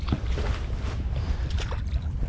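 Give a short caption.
Rumble of wind on the microphone, with rapid mechanical clicking and rod and line handling sounds while a hooked crappie is worked in on a long graphite pole.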